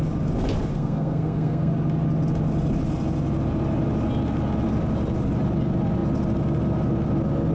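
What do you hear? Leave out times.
A Mitsubishi Fuso Aero Midi MK bus's 6M61 six-cylinder diesel engine running steadily as the bus drives, heard from inside the cabin.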